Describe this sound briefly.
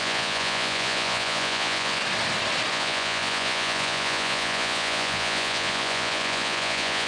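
Heavy rain pouring steadily on corrugated tin roofs, a dense, even hiss.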